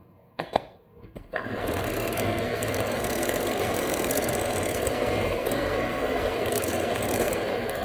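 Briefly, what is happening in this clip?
Electric hand mixer whisking sour cream into egg-and-butter cake batter in a glass bowl. After a couple of knocks.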